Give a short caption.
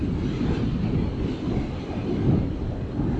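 Strong wind buffeting the microphone in a loud, steady low rumble, over surf breaking and washing up the beach.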